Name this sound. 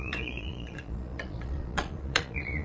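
bird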